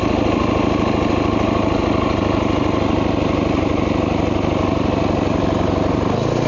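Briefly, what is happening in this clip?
Small motorbike engine running steadily while being ridden.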